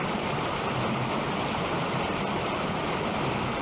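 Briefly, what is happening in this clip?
A small rocky creek rushing and splashing down a cascade.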